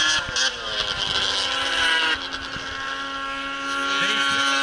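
Several 600-class racing snowmobiles' two-stroke engines running at high revs around an ice oval. About half a second in, the pitch drops as a sled passes; the engines then hold a steady high whine that grows louder near the end as the pack comes round.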